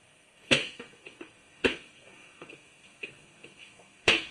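Three loud, sharp slaps or smacks of blows to the face: one about a second in, a second one about a second later, and a third near the end, with a few faint small knocks between them.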